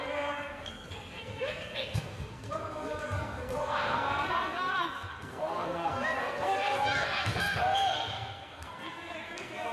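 Floorball play in a sports hall: players calling and shouting to one another over the taps and clacks of plastic sticks and the hollow plastic ball on the court, with the hall's echo.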